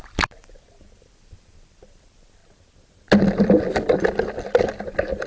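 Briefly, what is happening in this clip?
Muffled underwater sound picked up by a camera held below the surface: sharp knocks and clicks.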